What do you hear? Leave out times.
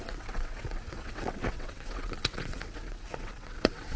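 Footsteps rustling through wet fallen leaves with a light, continual patter of rain, scattered with small drips and ticks.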